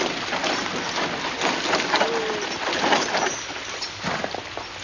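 Several horses' hooves clopping on a gravel road, with the rolling rattle of a horse-drawn stagecoach alongside them.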